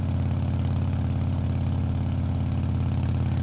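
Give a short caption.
Motorcycle engine running steadily at road speed, heard from a camera mounted on the bike.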